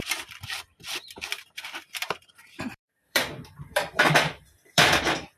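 A plastic screw lid being turned onto a plastic jar of dried chillies, a run of small clicks and knocks. Then, about three seconds in, a gas stove burner is lit with a hand lighter and a pan is set on it: three louder rushing noises, followed by a faint steady hiss.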